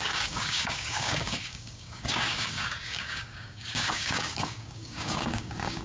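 Paper pages of an album photo book being handled and turned, in about four short rustling bursts.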